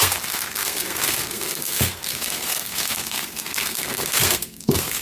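Clear plastic packaging bag crinkling as it is handled and pulled open, with a few sharper crackles and a short lull near the end.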